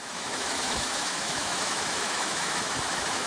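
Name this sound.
waterfall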